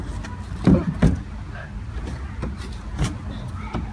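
Knocks and scuffs of a child's hands, feet and body against a painted statue as he climbs onto it. There is a sharp thump right at the start and two more about a second in, then lighter taps and rubbing.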